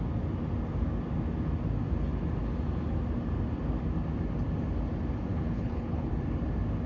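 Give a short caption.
Steady roar of an Airbus A320's turbofan engines, heard inside the cabin during the climb after takeoff, with a faint steady hum running under it.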